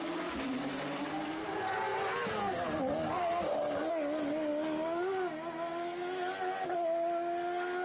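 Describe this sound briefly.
Race car engine running hard, its pitch climbing and dropping repeatedly as it accelerates, changes gear and lifts off.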